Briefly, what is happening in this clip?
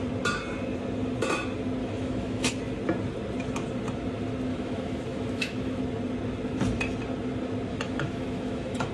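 Clinks and knocks of a ceramic plate on a stone countertop and of food being laid onto it: about a dozen irregular taps.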